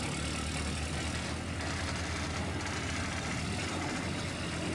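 Heavy diesel engines running steadily with a deep low hum, as mobile cranes pull a loaded lorry stuck in mud.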